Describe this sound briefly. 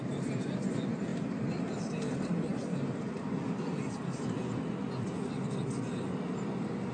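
Steady low drone of road and engine noise inside a moving car's cabin.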